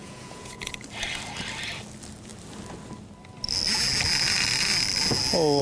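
Electric trolling motor of an Old Town Sportsman Autopilot 136 kayak kicking on: a high steady whine starts about three and a half seconds in, and near the end the motor's hum comes up, dipping and then wavering in pitch.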